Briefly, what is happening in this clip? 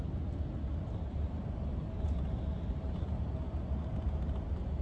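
Steady low rumble of a road vehicle travelling at speed, heard from inside the cabin: engine, tyre and road noise with a faint steady hum above it.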